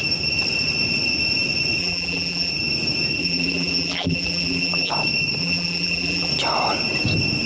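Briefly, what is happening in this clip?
Insects keep up a steady, high-pitched drone. Faint voices rise in the background later on, and a few short clicks or rustles break in.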